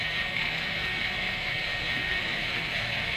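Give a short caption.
HO scale model train running slowly along the track: a steady whirr of its electric motor and gears.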